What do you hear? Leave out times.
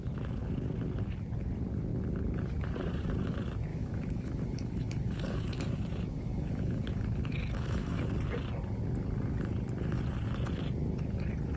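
Domestic cats purring in a steady, continuous low rumble while a young tabby cat suckles on an adult grey-and-white cat.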